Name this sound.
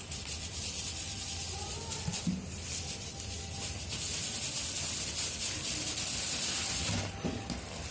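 paint brush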